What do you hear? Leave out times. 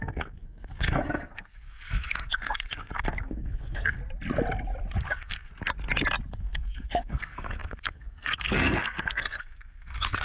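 Water gurgling and sloshing against an underwater camera, in irregular rushes and knocks as the spearfisher moves through the water.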